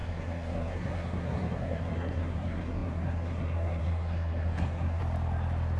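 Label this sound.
car engine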